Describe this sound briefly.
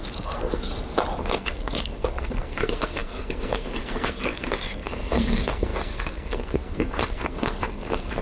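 Close-miked chewing and biting of a hand-eaten meal of string bean adobo with liver, fried tilapia and rice, with scattered sharp crunches throughout.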